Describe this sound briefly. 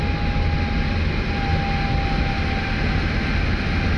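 Diesel railcar running along the line, heard from inside the car: a steady low rumble of engine and wheels on rail with a faint steady whine.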